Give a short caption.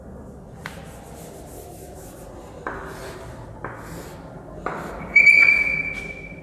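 Chalk drawing on a chalkboard: scraping strokes and taps.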